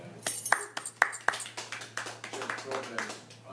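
Scattered hand claps from a small club audience, a handful of separate sharp claps in the first couple of seconds, with voices mixed in.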